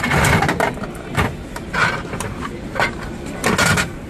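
Dial of a gashapon capsule-toy machine turned by hand, the mechanism clicking about once a second, then a louder plastic clunk near the end as the capsule drops into the dispensing tray.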